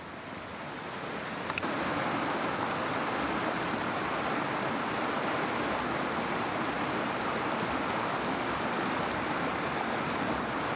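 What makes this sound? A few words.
stream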